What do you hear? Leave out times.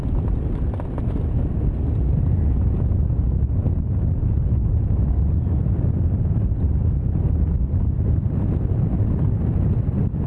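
Steady wind buffeting on the microphone and low road rumble from a human-powered pedal car moving at speed, heard from a camera mounted on the car; no engine.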